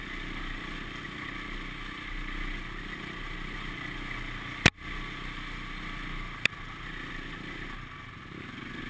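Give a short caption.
Off-road motorcycle engine running steadily as the bike rides a rough, muddy dirt track, heard from the rider's helmet camera.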